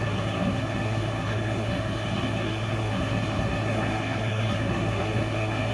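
John Deere tractor's diesel engine running steadily as it hauls a loaded soil trailer up an earth mound.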